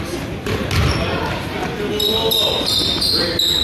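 A basketball bouncing hard on a hardwood gym floor about a second in, over the chatter of spectators. In the second half come several short, high, shrill sounds.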